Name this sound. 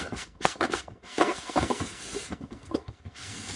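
cardboard box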